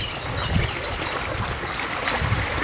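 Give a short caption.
Songbirds singing in short phrases.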